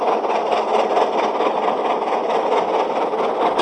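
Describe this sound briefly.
Narrow gauge steam train running with a fast, even beat. It grows steadily louder as it comes closer.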